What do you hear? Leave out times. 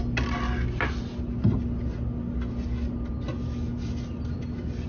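Loose wooden boards knocking against a wooden frame as they are handled and fitted by hand: four sharp wood knocks.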